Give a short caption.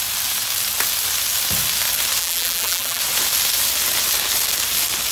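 Four smashed beef patties sizzling steadily in oil and fat on a hot griddle's ceramic non-stick cooking top.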